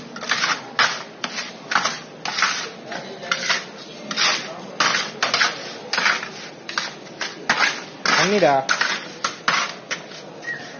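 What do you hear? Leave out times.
Hand trowels scraping and scooping a cement, bio ash and sand mortar mix across a metal tray.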